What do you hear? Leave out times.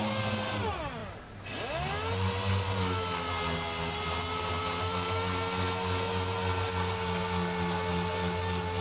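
Pneumatic orbital sander dry sanding body filler on a car door, its pad whirring against the putty.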